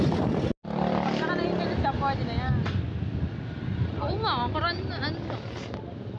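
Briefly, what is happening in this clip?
Motorbike running while riding along a street.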